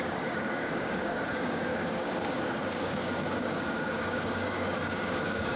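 A steady mechanical hum from a distant motor, unchanging throughout.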